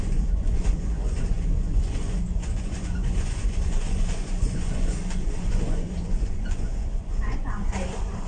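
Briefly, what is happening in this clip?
Cabin sound of an Alexander Dennis Enviro500 MMC double-decker bus on the move: a steady low engine and road rumble, with a humming drone that shifts in pitch as the bus changes speed, and occasional brief knocks and rattles from the body.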